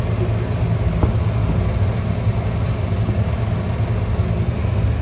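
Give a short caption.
Steady low mechanical hum.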